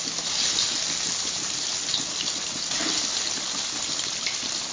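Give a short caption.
Parboiled potato halves deep-frying in hot mustard oil in a kadai. The sizzle starts suddenly as they go into the oil and carries on as a steady, crackling hiss.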